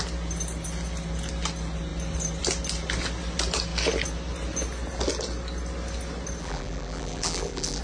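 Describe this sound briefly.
A dog eating from a plastic slow-feeder bowl: irregular clicks and clinks.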